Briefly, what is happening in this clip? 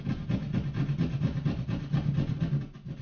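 Hand drywall jab saw cutting through drywall with fast back-and-forth strokes.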